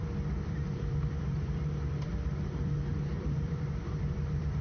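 Cabin noise inside a Boeing 787-9 Dreamliner taxiing, heard from a window seat over the wing: a steady low hum from the engines and air conditioning, with a faint steady higher tone above it.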